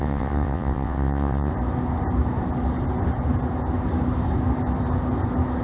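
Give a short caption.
JR East E531 series electric multiple unit running at a steady speed.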